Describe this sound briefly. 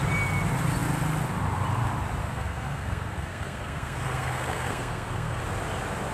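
Steady low rumble of motor-vehicle engines, slowly getting quieter.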